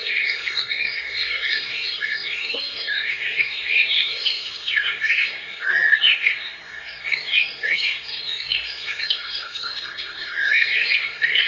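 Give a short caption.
Many small birds chirping and singing at once, their short calls and trills overlapping densely.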